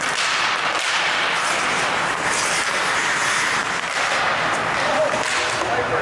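Ice hockey play on an indoor rink: skate blades scraping across the ice, with several sharp clacks of sticks hitting the puck and the ice.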